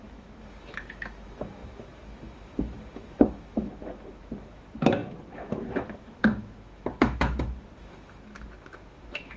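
Irregular sharp knocks and taps from eggs being cracked on a cooking pot and a wooden spoon working in the thick semolina. The loudest cluster comes a little past the middle.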